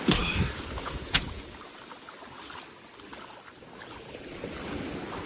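Sea water washing and splashing, with wind buffeting the microphone for the first second or so.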